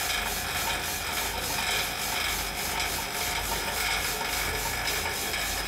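Dunlop exercise bike being pedalled steadily: the flywheel whirs and the resistance rubs with a faint, even rhythm.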